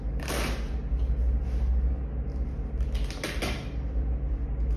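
Fabric strap of a shopping trolley bag being fastened to the trolley's metal frame by hand: a short rustling snap about half a second in, then a few quick clicks and rustles around three and a half seconds in, over a steady low hum.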